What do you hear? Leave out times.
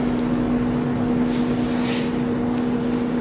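Steady low mechanical hum with a fainter, higher tone above it, like room machinery running, with a few faint ticks here and there.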